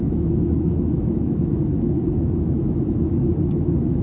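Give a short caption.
Steady low rumble inside the cabin of a Boeing 737-800 in flight, from its CFM56-7B26 turbofan engines and the airflow over the fuselage.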